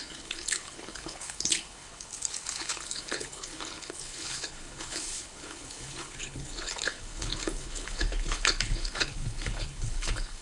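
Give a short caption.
Close-miked chewing and biting of a bacon and scrambled-egg bagel: small wet mouth clicks and soft crunches throughout.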